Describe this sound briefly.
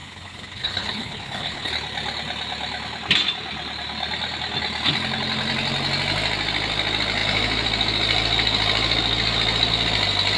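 Backhoe loader's diesel engine running under changing load, its pitch stepping up and down as the machine pushes soil with its front bucket and reverses.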